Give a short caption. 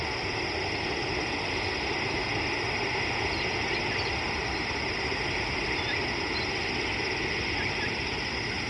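Steady outdoor ambience at a riverbank.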